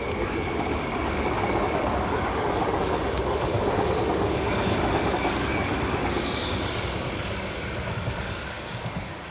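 Hitachi ETR 521 'Caravaggio' double-deck electric multiple unit passing at speed. The rumble of its wheels on the rails swells to a peak about halfway through, then fades as it draws away.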